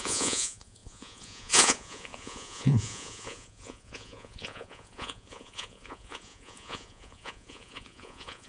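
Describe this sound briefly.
Close-miked chewing of pieces of methi malai chicken, with many small wet mouth clicks.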